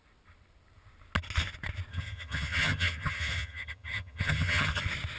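Skis hissing and scraping through powder snow as the rider sets off downhill. It starts suddenly about one and a half seconds in, then surges and fades irregularly with each turn.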